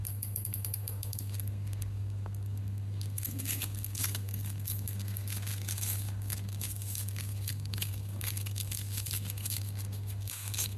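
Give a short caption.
Unidirectional dive bezel of an Invicta Pro Diver 8926OB watch being turned, giving several runs of rapid, sharp ratchet clicks. Later come irregular metal clicks and rattles from the stainless steel bracelet as the watch goes onto the wrist.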